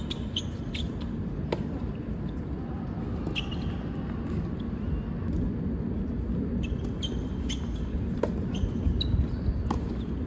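Sports shoes squeaking on a court floor, with scattered sharp knocks, over a steady low hall rumble.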